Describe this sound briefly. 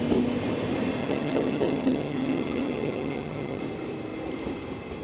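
JR West 115-series electric multiple unit accelerating out of the station, its traction motors and gears whining and rising slightly in pitch, with wheels clacking over rail joints.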